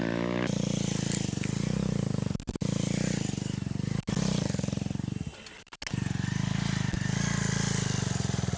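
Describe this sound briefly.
Motorcycle engine running at a steady speed.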